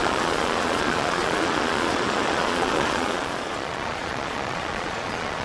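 Shallow river running over stones: a steady rush of water that drops to a quieter, duller hiss a little past halfway.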